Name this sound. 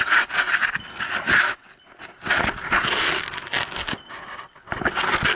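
dog collar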